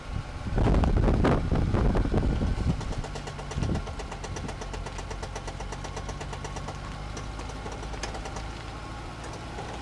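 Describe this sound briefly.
Suzuki Vitara engine running with a steady low hum.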